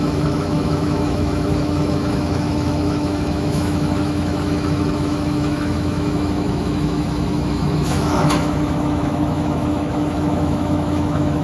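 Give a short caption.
Pillow fiber opening and filling machine running steadily with a constant hum.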